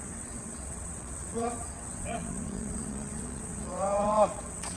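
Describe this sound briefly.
Insects keep up a steady high-pitched drone. A few sharp knocks come at intervals, and brief distant calls are heard.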